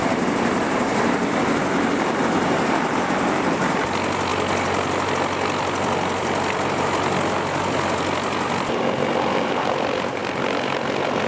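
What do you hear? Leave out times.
CH-53E Super Stallion helicopter running in flight: a loud, steady rush of turbine and rotor noise heard from inside the cabin with the rear ramp open. Its tone shifts abruptly a few times.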